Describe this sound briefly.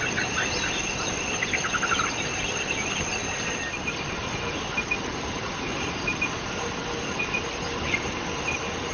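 Rainforest insects buzzing and trilling.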